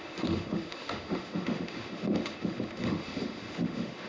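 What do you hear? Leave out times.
Handling noise of a plastic twist-on wire connector being screwed onto electrical wires by hand.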